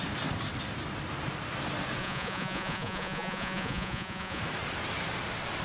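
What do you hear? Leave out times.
Steady rushing and splashing of a two-tiered fountain's many water jets falling into its basin.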